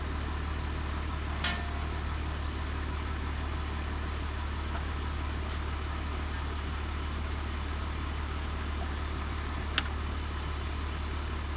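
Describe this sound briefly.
Tow vehicle's engine idling, a low, even drone that holds steady throughout.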